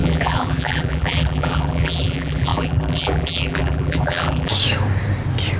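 Several people whispering in short hissed syllables, with no full voice, over a steady low hum.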